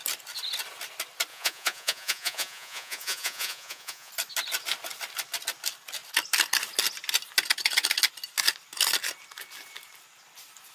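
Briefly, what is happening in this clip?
Hoes chopping and scraping into a hard clay earth wall, loose soil crackling and trickling down: dense runs of gritty scrapes and clicks.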